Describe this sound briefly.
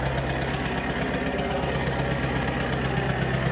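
Diesel truck engine idling steadily.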